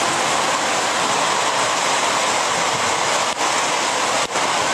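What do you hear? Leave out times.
Heavy rain falling in a downpour.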